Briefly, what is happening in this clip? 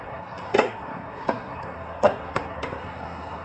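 Irregular sharp clicks and light knocks, about half a dozen, as the Jeep Wrangler's factory hood latch piece is worked loose by hand from the underside of the hood.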